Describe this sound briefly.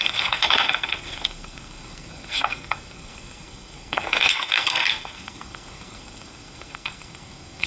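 Paper pages of a notebook being handled, turned and pressed flat by hand: crisp rustles and flaps in irregular short bursts.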